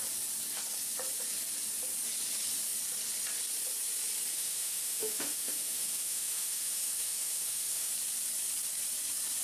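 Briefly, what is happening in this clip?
Raw shredded chicken and sliced onion sizzling in hot oil in a non-stick wok, a steady high hiss.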